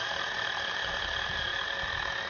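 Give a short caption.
Small cordless electric chainsaw cutting through a log, its motor and chain whining steadily.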